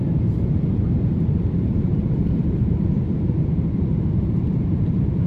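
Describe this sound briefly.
Cabin noise of a Boeing airliner at cruise: a steady, low drone of engines and rushing air.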